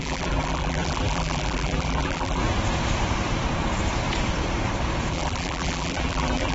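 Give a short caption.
Steady low rumble of cars idling while they wait at a closed railway crossing.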